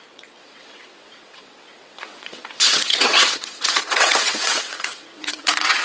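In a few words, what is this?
wrapper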